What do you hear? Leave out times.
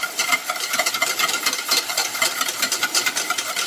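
Wire whisk beating egg yolks with vinegar and lemon juice in a stainless steel bowl, the wires clicking rapidly and evenly against the metal with a faint ring from the bowl.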